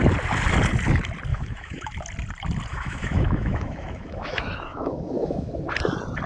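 Loch water lapping and sloshing around a camera at the surface, with wind rumbling on the microphone. In the second half, a few sharp splashes as someone wades through the shallows.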